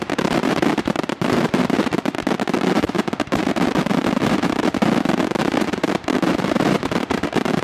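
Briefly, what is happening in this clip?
Aerial fireworks display: a rapid barrage of shell bursts and bangs.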